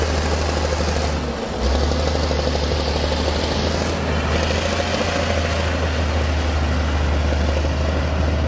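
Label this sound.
bulldozer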